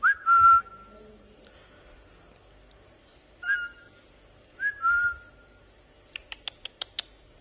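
Three short whistles, each sliding quickly up onto a held note, followed near the end by a quick run of sharp clicks.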